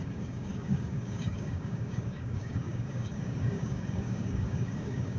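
Steady road and engine noise inside a car's cabin while cruising at highway speed, a low, even rumble with tyre hiss and no change in pace.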